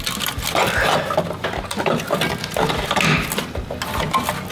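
Short rattling bursts of a cordless impact wrench working the bolts of an exhaust header's heat shield, among irregular metal clanks; the strongest burst comes about three seconds in.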